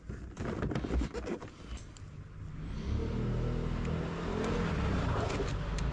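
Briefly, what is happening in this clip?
The plastic body panels and small fasteners of an ODES 650 Pathcross ATV being handled and unclipped during a teardown: many short clicks, knocks and rattles of hard plastic and loose metal parts.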